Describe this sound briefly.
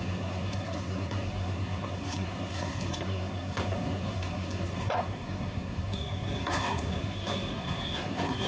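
Handling noise as a set sweet is lifted from an aluminium tin by its butter-paper lining and set on a board: paper crinkling and a few light clicks and knocks.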